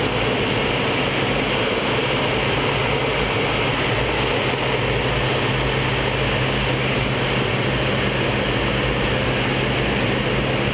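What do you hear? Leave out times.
Folland Gnat's Bristol Siddeley Orpheus turbojet and the rush of air over the canopy, heard from inside the cockpit in flight.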